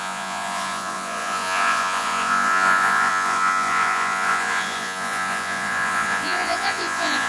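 Electric stone-cutting machine in a bead workshop running steadily with a whining hum. The hum grows louder about one and a half to two and a half seconds in, then eases back.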